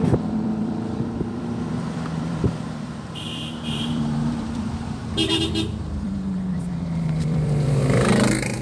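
A car is driving, its engine running steadily and heard from inside the cabin. A horn toots twice briefly about three seconds in, then once more, longer, about five and a half seconds in. Near the end the engine's pitch falls as the car slows.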